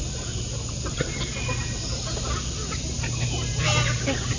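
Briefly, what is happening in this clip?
A large flock of chickens clucking and calling while they feed: many short overlapping calls.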